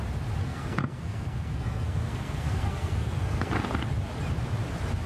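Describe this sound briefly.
Heavy wind rumble on the microphone, with a few faint, distant firework pops and crackles.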